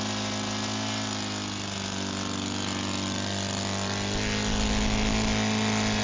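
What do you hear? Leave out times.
An O.S. Gemini 160 two-cylinder four-stroke model-airplane engine running on the ground while it is being tuned.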